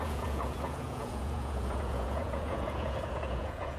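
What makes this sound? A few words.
bulldozer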